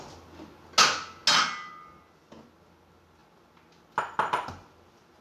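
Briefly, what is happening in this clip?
Dishes and cooking utensils being handled on a kitchen counter: a dozen or so separate clinks and knocks spread out over the stretch, a couple of them with a short ring.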